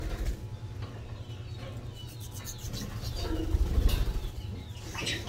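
Soft rustling and small clicks from a sun conure moving about on a person's shoulder, with a louder stretch of shuffling about three and a half seconds in and a short sharp sound near the end.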